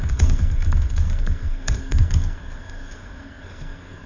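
Typing on a computer keyboard: a quick run of key clicks that stops about two and a half seconds in.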